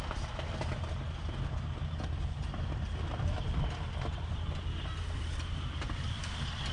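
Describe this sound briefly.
John Deere 6145R tractor's 6.8-litre six-cylinder diesel engine idling steadily.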